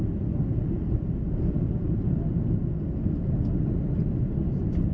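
Steady low rumble of a jet airliner's engines and airflow heard inside the cabin near the wing during the descent to landing. A faint click comes near the end.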